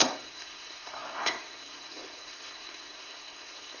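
Snails, cured veal and garlic sizzling in butter and oil in a frying pan, with a steady hiss. Two sharp knocks of a utensil on the pan just after the start are the loudest sounds, and a short scrape follows about a second in.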